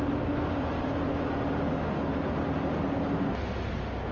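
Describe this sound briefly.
Western Star tri-axle dump truck's diesel engine running as the truck moves slowly across a gravel and asphalt site, heard through the open cab window. The engine note holds steady and shifts pitch in small steps a few times.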